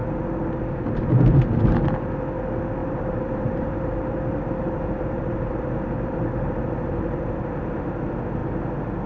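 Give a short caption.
Steady road and engine noise of a car driving, heard from inside the cabin.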